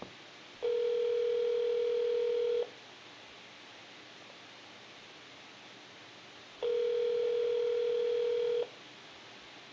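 North American telephone ringback tone over a phone line: two rings, each about two seconds long, starting six seconds apart, as an outgoing call rings unanswered at the far end. A faint click comes just before the first ring.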